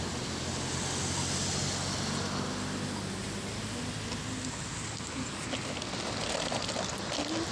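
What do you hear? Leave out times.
Road traffic on wet asphalt.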